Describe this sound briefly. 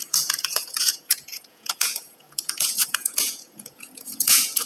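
Scissors cutting through two stacked sheets of thin aluminum soda-can metal.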